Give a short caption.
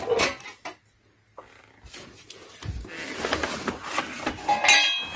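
Steel tubes and brackets of a portable tire changer clanking and scraping against each other as they are handled and lifted.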